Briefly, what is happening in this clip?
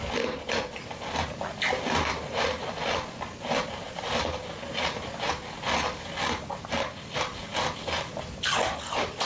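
Close-miked eating.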